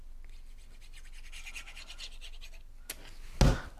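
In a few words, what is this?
hand swat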